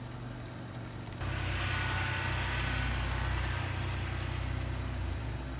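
A car passing on a snowy, slushy street: its tyre and engine noise comes in suddenly about one and a half seconds in and fades near the end, over a steady low hum.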